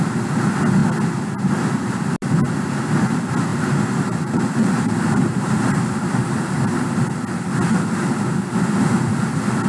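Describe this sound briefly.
Steady rushing noise, even throughout, with no clear tones.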